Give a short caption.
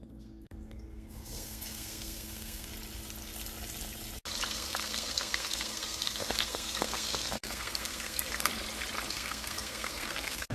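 Breaded chicken tenders frying in hot oil in a skillet: a steady, dense sizzle with fine crackling.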